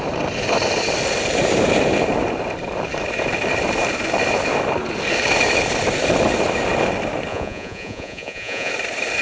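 Wind rushing over a helmet camera mixed with the hiss and scrape of edges carving through soft snow on a downhill run. The rush swells and eases every couple of seconds with the turns and drops off briefly near the end.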